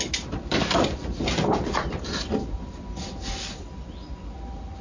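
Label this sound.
paper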